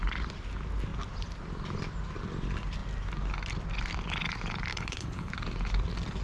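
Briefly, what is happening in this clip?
Domestic cat purring steadily while eating, with dry kibble crunching in sharp bursts over the low purr.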